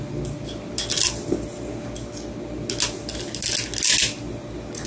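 Small metal screwdriver tips clicking and scraping as they are picked up and slid one by one into the hollow handle of a pen-style multi-tool, a few faint, irregular clicks.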